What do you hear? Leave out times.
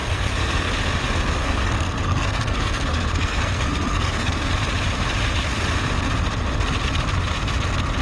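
Steady, loud rush of wind over the microphone in skydiving freefall.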